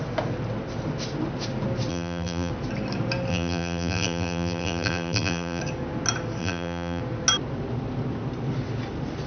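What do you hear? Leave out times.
Liquid seasonings poured from bottles into a ceramic bowl, with scattered clicks and clinks of flip-top bottle caps and glass against the bowl.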